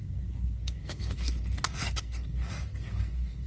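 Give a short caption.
Playing cards from a new Baobao Restaurant matcha boba tea deck being slid and fanned by hand, giving faint scattered clicks and rubs of card on card over a low steady hum.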